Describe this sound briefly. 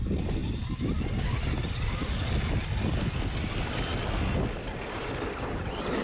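A 1/10 scale RC crawler driving over dirt, heard from a camera riding on its body. The chassis and tyres make a heavy rumble, and the electric motor and gears whine, rising and falling with the throttle.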